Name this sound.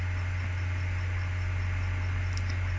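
mains hum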